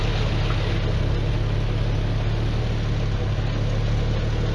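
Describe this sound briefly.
Off-road vehicle's engine running steadily.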